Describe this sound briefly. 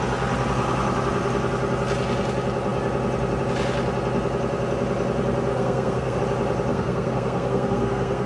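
Shrimp boat's engine running steadily at a constant pitch.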